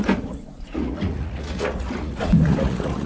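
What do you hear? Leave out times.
Small fishing boat at sea: water sloshing against the hull over an uneven low rumble, with scattered light knocks and indistinct voices now and then.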